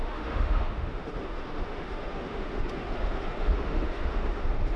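Ride-on miniature train running along its track, heard from aboard: a steady, continuous rumble of the train in motion.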